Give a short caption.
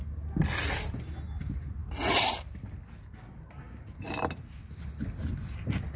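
Steel brick trowel and blue engineering bricks: irregular short scrapes and taps as bricks are set into mortar and bedded down, over a low steady hum.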